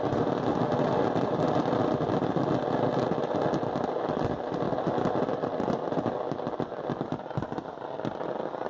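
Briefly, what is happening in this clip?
Firecrackers burning beneath a paper hot-air balloon, popping in a dense, continuous crackle.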